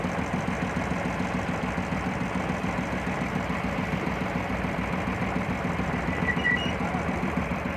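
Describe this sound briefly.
A launch's inboard engine running steadily under way, with a fast, even beat.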